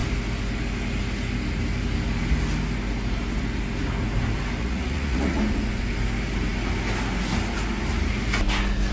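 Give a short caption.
Steady room hum.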